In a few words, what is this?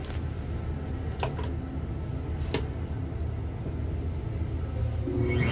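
hand dryer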